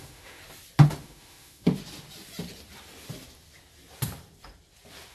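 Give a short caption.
Footsteps going up a staircase and across a floor.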